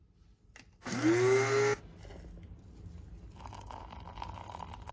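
Electric blade coffee grinder motor whirring up to speed in a short loud pulse of under a second, its whine rising and then holding, about a second in. A quieter, softer rushing noise follows for about three seconds.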